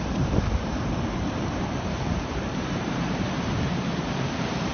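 Ocean surf washing in over the shallows: a steady rush of breaking waves and foaming water.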